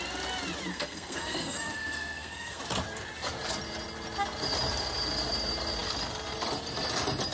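Automated side-loader garbage truck at work: the diesel engine runs under a hydraulic whine that glides up and down as the lift arm moves, with a few sharp clunks as the arm grips a cart and starts lifting it.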